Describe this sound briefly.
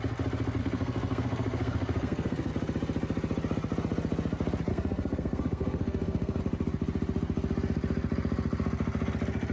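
2004 Honda CRF250R's rebuilt single-cylinder four-stroke engine starting up and running at a high idle.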